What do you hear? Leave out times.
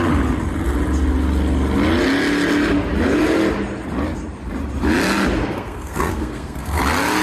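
Monster Mutt Dalmatian monster truck's supercharged V8 revving hard again and again, its pitch climbing and falling with each stab of the throttle.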